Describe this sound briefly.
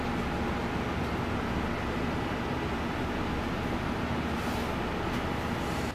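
Steady rushing machinery noise with a faint hum, like a kitchen ventilation fan.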